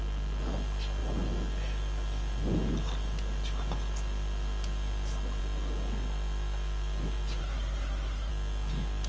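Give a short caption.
Steady low electrical mains hum.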